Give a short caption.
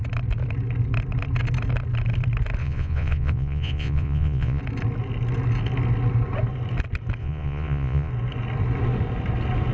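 Steady low rumble of a bicycle ride heard from a handlebar-mounted camera: wind on the microphone and the tyres rolling on asphalt, with scattered clicks and knocks from the bike and its mount.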